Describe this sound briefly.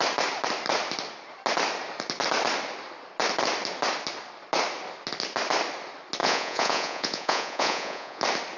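Category 2/3 consumer fireworks bursting in the air in quick succession.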